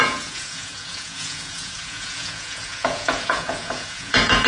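Diced guanciale sizzling steadily in a frying pan as its fat renders, stirred with a wooden spoon. A few sharp knocks about three seconds in, then a quick run of louder scrapes and knocks of the spoon against the pan near the end.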